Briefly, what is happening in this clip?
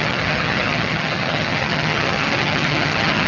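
Steady rushing of a waterfall, about 10 metres high, falling water heard as an even noise.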